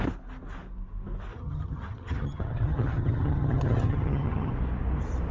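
A motor vehicle running close by on a city street, its low engine sound building about one and a half seconds in and holding steady, with a few sharp clicks near the start.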